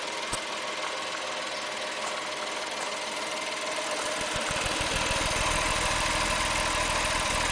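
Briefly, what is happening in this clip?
Honda Acty mini truck's small three-cylinder engine idling steadily.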